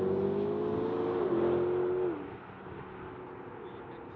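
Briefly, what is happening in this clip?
Supercar engines revving and accelerating hard, one car after another.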